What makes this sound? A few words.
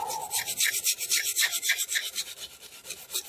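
wire brush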